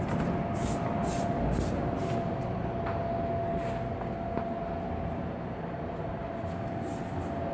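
Steady mechanical rumble with a constant hum that stops near the end, under light clicks and faint scratchy rubbing as a rubber glazing gasket is pressed into a window frame around the glass.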